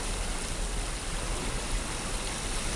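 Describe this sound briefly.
Ocean surf washing across a rocky shore and churning inside a seawater-filled rock sinkhole: a steady rushing of water.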